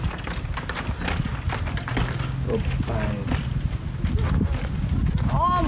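Mountain bike hopping up concrete steps: a run of irregular knocks as the tyres land on step after step, over a low steady rumble. Voices are faint in the background, and a person's call rises and falls near the end.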